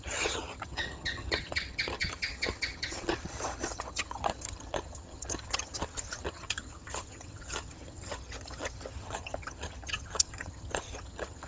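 Close-up sounds of a person eating grilled chicken and raw fresh vegetables with papaya salad: biting and chewing, with many small mouth clicks and crunches throughout.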